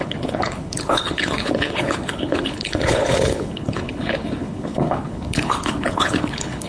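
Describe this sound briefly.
A person eating close to the microphone: crisp bites and crunching into sauce-glazed Korean fried chicken, with chewing in between.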